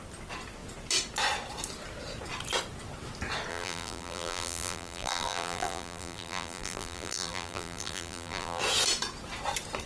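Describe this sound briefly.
Metal spoons clinking and scraping against plates as people eat.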